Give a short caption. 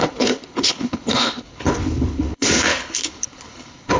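Vegetables being cut on a plastic mandoline slicer over a clear catch box: runs of quick scraping strokes as carrot and onion are pushed across the blade, broken by sharp clicks and knocks as the plastic parts and containers are handled.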